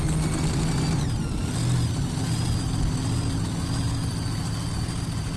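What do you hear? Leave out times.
Front-engine nostalgia dragster's engine idling at the starting line, a steady low drone with a slight waver, for the last two-thirds of the clip.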